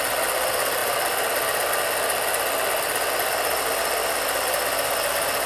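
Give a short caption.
Home-movie film projector running, a steady unchanging mechanical noise.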